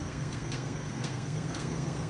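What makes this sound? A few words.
engine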